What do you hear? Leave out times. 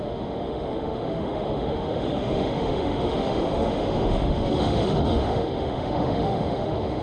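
Ocean surf washing over a rock ledge.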